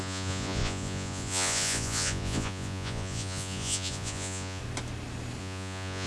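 Small scissors and hands working an embroidered pouch on paper-like embroidery stabilizer: a rustle of the stabilizer about one and a half seconds in, then a few light snips and ticks.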